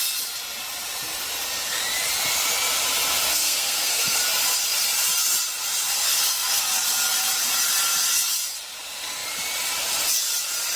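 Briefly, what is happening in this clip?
Handheld circular saw cutting through the edge of an aluminium boat-propeller blade: a loud, steady, high-pitched cutting noise that dips briefly several times as the cut eases and resumes.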